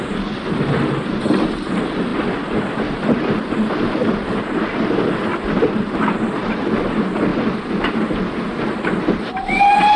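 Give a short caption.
Model trains running on a layout: a steady rumble of small motors and wheels with rapid clicking over the rail joints.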